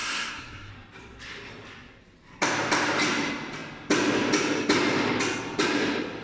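Sharp metal knocks as the door's drive motor is worked onto its bracket on the roller head box: about five loud strikes at uneven intervals, each ringing on briefly.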